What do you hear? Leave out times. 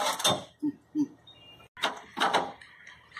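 Clattering knocks and rattles of metal parts and tools being handled under a jeep's dashboard.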